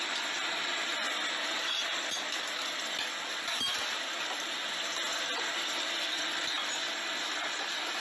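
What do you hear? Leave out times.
Three-cup chicken wings in their sauce bubbling in a frying pan over a gas flame, as the sauce is brought to the boil before low-heat braising. The sound is a steady rushing noise with a few light clinks.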